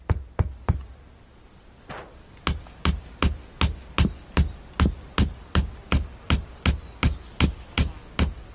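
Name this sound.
hammering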